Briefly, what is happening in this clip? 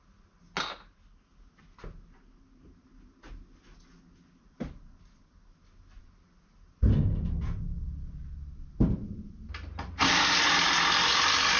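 Wooden shelf boards knocking and clattering as they are handled and set in place.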